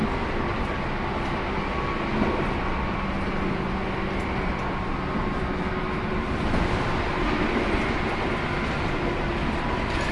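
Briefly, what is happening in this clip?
Cabin sound of a Tobu 10000 series field-chopper electric train running between stations: a steady rumble of wheels on the track with a steady whine from the traction motors and gearing.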